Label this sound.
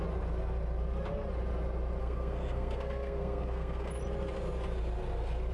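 forklift engine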